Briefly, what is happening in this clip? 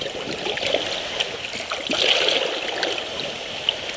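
Small waves lapping against shoreline rocks.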